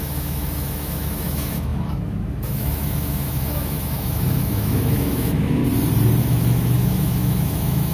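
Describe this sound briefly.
Airbrush spraying thinned skin-tone lacquer paint: a steady hiss of air that breaks off briefly several times as the trigger is eased, over a steady low hum.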